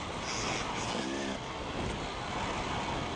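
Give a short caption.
KTM 300 EXC single-cylinder two-stroke enduro engine at race pace, revving up and dropping off repeatedly as the rider accelerates and backs off through the trail's turns.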